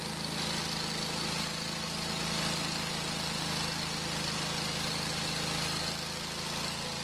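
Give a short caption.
Hud-Son Oscar 36 bandsaw mill running steadily as its saw head travels along a soft maple log, cutting a board.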